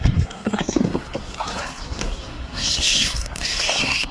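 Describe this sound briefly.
Knocks and water splashing around a fishing kayak as it is handled on the water.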